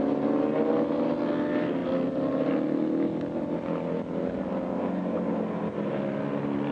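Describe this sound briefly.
Vintage racing motorcycles on a road course at full throttle, several engines at once, each pitch climbing and falling back again and again as the riders run up through the gears.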